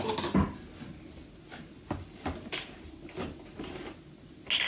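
Scattered light knocks and clicks of a plastic gallon jug of glue being handled on a table and its cap worked open, with a louder knock about half a second in and a short scrape near the end.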